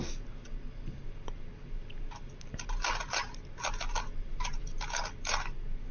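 Short bursts of quick, sharp clicking, a few clicks at a time, coming in clusters about every half second from roughly two seconds in, with only faint ticks before that.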